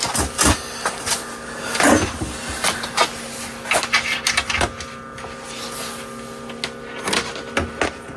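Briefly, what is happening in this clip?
Scattered clicks and knocks of a coaxial cable being handled and connected to an oscilloscope's front-panel BNC input.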